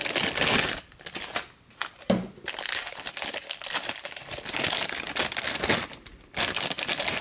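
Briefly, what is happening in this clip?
Clear plastic packaging bags crinkling and rustling as toy parts are unwrapped by hand, in irregular bursts with short pauses.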